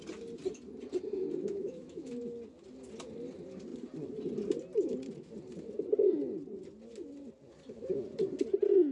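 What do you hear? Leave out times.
Several male Rafeño pigeons cooing without pause, their low coos overlapping.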